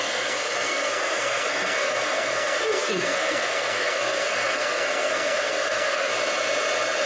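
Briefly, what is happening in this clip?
Embossing heat gun running steadily: a constant rush of blown air with a faint high whine, heating embossing powder on a stamped card to melt it.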